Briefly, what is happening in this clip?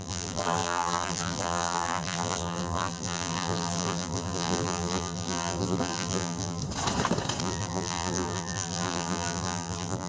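Hands squeezing and kneading wet red sand slurry in a plastic tub: irregular squelching and sloshing of water with gritty crackles and small clicks.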